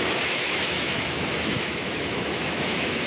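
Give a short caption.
Sea water rushing past a passenger ship's hull under way, with wind buffeting the microphone.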